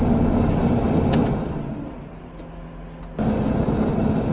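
Car engine hum and tyre noise on a wet cobbled street, heard from inside the cabin. The noise sinks lower about two seconds in, then returns abruptly about three and a half seconds in.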